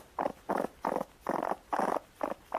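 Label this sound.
raccoon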